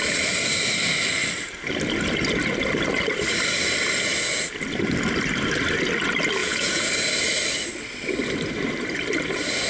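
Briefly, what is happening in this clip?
Scuba diver breathing through a regulator underwater: a hissing inhale.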